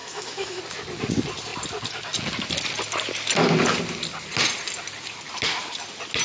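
Dogs at play, panting and whining, with one loud outburst from a dog about three and a half seconds in. A few sharp clicks follow it.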